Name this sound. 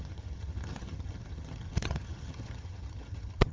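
knocks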